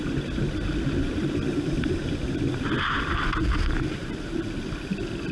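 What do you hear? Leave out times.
Muffled underwater ambience: a steady low rush of water noise, with a few brief higher crackles.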